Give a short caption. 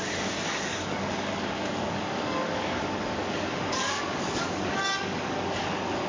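Steady machine noise from a six-axis robot's cutting spindle trimming a plastic car dashboard, with scattered clicks throughout.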